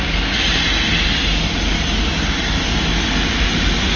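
Jet engine noise from a Boeing 737-800, heard across a road as a steady, unchanging noise with a low hum underneath.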